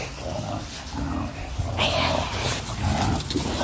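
Dog making short sounds several times, separated by pauses.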